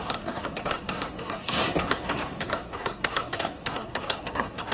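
Rapid, irregular light clicking and tapping of small hardware as nuts are started onto the mounting studs of a new side mirror on a pickup door, with a brief rustle about one and a half seconds in.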